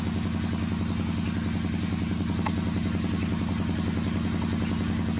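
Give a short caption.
A steady low motor hum that holds one level and pitch throughout, with no rise or fall.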